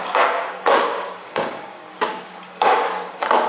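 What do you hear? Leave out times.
Beyblade Diablo Nemesis metal spinning top clacking against the wall of a plastic stadium as it spins.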